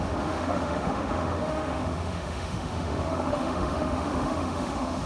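Motorboat engine running steadily while the boat is under way, mixed with the rush of water from the wake.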